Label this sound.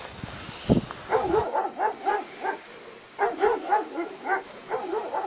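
dog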